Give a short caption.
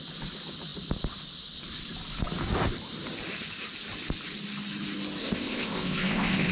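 Steady, high-pitched chorus of insects.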